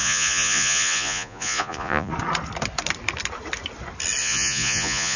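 Fishing reel's drag buzzing as a hooked shark strips line off in two runs: one for about the first second and a half and another near the end, with ratchety clicking between them.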